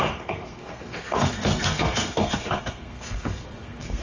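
Spinning reel and rod being handled while line is wound on by hand: a few irregular light clicks and scrapes.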